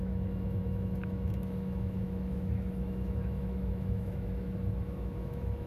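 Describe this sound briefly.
Jet airliner cabin noise while taxiing after landing: the engines' steady drone at taxi power with a low rumble, heard from inside the cabin, with a few constant tones running through it.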